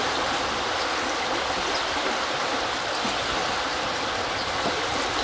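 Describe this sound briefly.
Steady, even rushing of flowing water, like a stream, unbroken throughout.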